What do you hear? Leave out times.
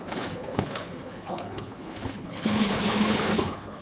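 Industrial sewing machine stitching through a thick shaggy fabric rug.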